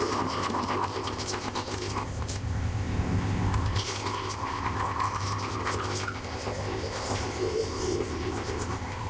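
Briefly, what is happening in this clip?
Diesel engine of heavy earthmoving machinery running steadily under load, with a faint steady whine and repeated metallic clanks.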